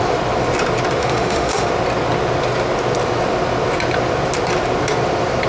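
Cables being pressed by hand into an open rack-server chassis: faint handling noise with a few small clicks, the sharpest about one and a half seconds in, over a steady low room hum.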